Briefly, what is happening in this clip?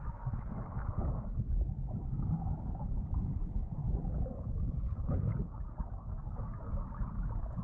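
Muffled, low rumbling water noise recorded by a camera held underwater while a snorkeler swims, dull and without any high sounds.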